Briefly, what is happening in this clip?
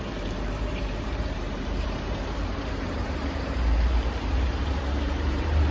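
Steady rushing of fans, a paint-fume extractor and a cooling fan drawing air, clearing exhaust fumes from the garage.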